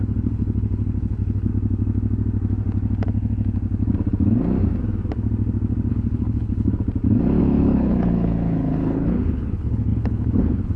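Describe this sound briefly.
KTM 990 LC8 V-twin motorcycle engine running at low speed, mostly a steady pulsing idle.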